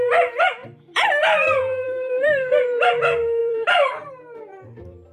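Dog howling: a few short yelps, then one long howl held at one pitch with small wavers, and a shorter falling howl after it.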